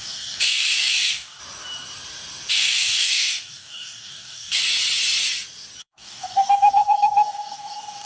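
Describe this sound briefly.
Owl calls: three harsh hissing screeches.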